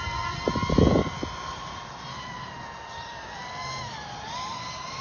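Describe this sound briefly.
Brushless motors of a 4-inch FPV quadcopter whining, the pitch rising and falling with throttle.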